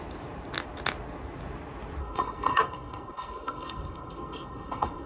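A few short, sharp clicks and taps from small toy pieces being handled, the loudest about two and a half seconds in.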